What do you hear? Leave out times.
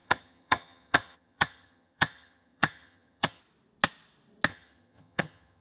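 Hammer driving into a wooden door post.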